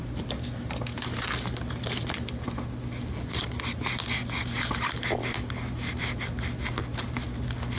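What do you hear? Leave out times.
Thin plastic smart film crinkling and crackling as it is handled and wiped with a cloth, in faint scattered ticks and rustles over a low steady hum.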